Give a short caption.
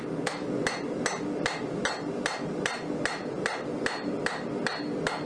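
Hand hammer striking a red-hot steel bar, a rail spring clip being forged into a sword blade, on an anvil: a steady, fast rhythm of hammer blows with little pause, over a steady low hum.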